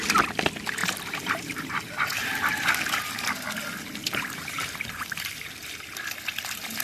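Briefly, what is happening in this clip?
Domestic ducks quacking on and off, many short calls overlapping.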